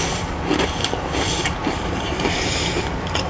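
Chewing a crunchy kettle-cooked potato chip: a string of irregular crisp crunches.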